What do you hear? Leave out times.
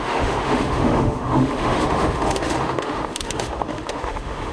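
Wind buffeting the microphone over the steady crunch and rumble of a Fatback Rhino FLT fat bike's wide tyres rolling on loose desert gravel.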